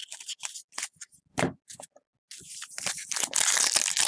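Cards being handled with light clicks and rustles. From about three seconds in, the plastic wrapper of a trading-card pack is torn open with loud crinkling and tearing.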